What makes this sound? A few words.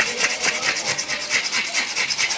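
dog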